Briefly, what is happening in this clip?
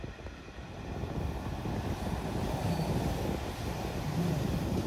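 Ride noise of a moving passenger railway coach heard at an open compartment window: a steady rumble of wheels on the rails, with scattered light clicks from the track.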